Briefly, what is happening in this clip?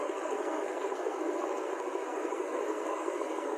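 Diesel engine of heavy earthmoving equipment running steadily.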